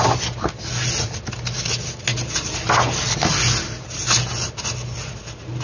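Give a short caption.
Pages of a paperback coloring book, plain printer-weight paper, being turned and pressed flat by hand: several soft paper swishes and rustles, with a faint steady low hum underneath.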